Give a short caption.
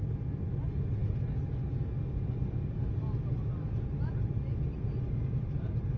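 Cabin noise of an Embraer 195 airliner in the climb after take-off: the steady low roar of its GE CF34 turbofans and the airflow, with two thin engine tones held steady through it.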